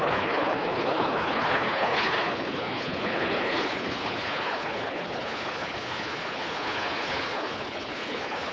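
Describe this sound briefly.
Boeing 737 airliners on a wet runway.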